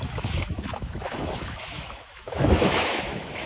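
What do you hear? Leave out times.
Wind gusting over the microphone on a small boat under way at sea, with water and boat noise beneath it. The noise swells and eases unevenly.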